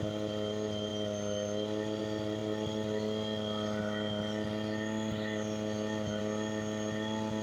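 An engine running steadily at a constant speed, a droning hum that holds one pitch.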